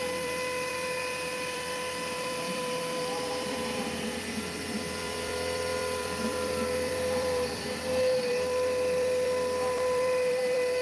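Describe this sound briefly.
Langmuir Systems MR-1 CNC mill cutting mild steel with a carbide end mill spinning at about 5,000 RPM: a loud, steady spindle whine over a constant hiss from the mist coolant system.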